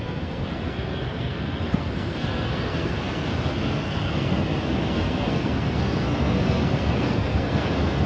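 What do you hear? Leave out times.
Airbus A320-216 jet engines at climb power just after takeoff: a steady jet rumble, growing somewhat louder, with a faint high whine that slowly falls in pitch.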